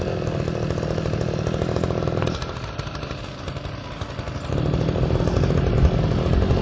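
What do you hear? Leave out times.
Small two-stroke grass-trimmer engine, freshly rebuilt with a new piston and rings, running and blipped to high revs.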